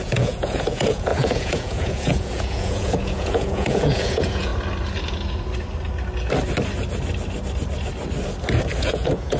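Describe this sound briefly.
Cloth rag scrubbing vinyl siding, a rough rubbing noise broken by irregular sharp knocks against the panels, wiping off driveway sealcoat that rain spattered before it cured.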